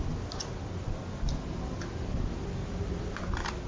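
Bonsai scissors snipping at a wired branch: a string of short, sharp clicks, bunched closer together past three seconds in, over a low steady rumble.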